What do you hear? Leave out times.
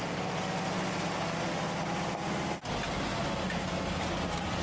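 The engine of a 1950s Ford 4x4 pickup running steadily at low speed, heard from inside the cab.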